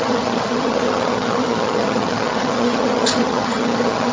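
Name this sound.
electrical hum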